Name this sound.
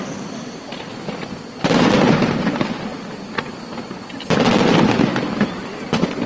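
fireworks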